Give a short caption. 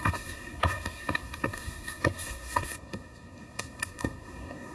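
Thin membrane being cut and peeled off a raw beef liver on a wooden board. Scattered sharp knife clicks and taps come first.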